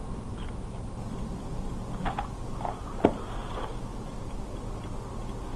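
A few scattered clicks and taps of a computer keyboard and mouse, with the sharpest click about halfway through, over a steady low background noise.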